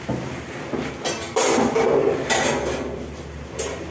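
A few sharp knocks and clatters echoing in a small tiled room. The loudest comes about one and a half seconds in, with two lighter ones after it.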